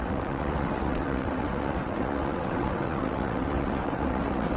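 Soft, scratchy brushing of a makeup brush on powder blush: the bristles pick up powder from the compact, then sweep over the cheek.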